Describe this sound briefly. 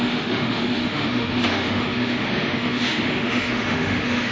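Chikki and cake-bar packaging machine running steadily: a continuous mechanical clatter over a low, even hum.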